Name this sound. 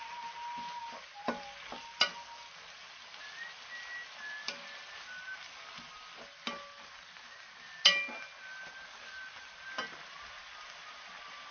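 frying food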